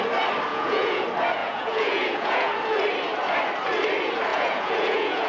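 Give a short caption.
High school football stadium crowd shouting and cheering, many voices overlapping in a continuous din.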